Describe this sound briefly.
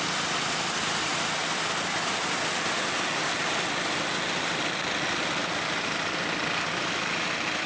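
Engines of several wooden fishing boats running as they push out through rough sea, mixed with the wash of waves.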